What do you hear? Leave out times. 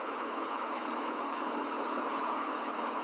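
Steady hiss of a car driving, engine and road noise picked up by a dashcam microphone inside the cabin.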